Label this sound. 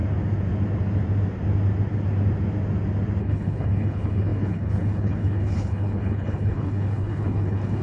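machine hum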